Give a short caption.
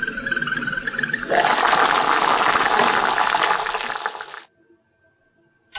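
Potatoes and onion boiling in a saucepan of water.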